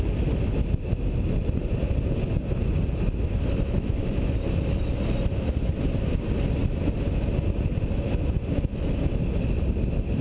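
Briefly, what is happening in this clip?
A vehicle driving steadily along a road, heard from a camera mounted on it: even, low engine and road noise mixed with wind rumble on the microphone.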